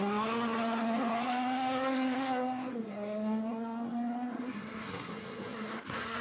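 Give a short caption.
Race car engines driven hard, one competition car after another on a hillclimb road, each pulling up through the revs and dropping back at gear changes.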